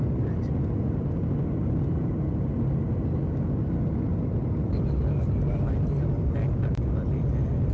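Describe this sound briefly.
Jet airliner's turbofan engine heard inside the cabin next to the wing during descent.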